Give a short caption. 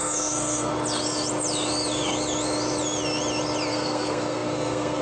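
Metal lathe running with a steady hum while a parting tool cuts off the workpiece.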